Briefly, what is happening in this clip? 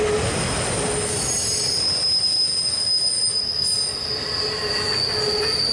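Autorack freight cars rolling past at close range: a steady rumble and clatter of steel wheels on the rails, with high-pitched wheel squeal that comes and goes.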